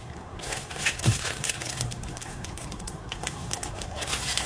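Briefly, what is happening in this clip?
Crinkling and rustling of a clear cellophane sleeve around a pack of paper die-cuts as it is picked up and handled.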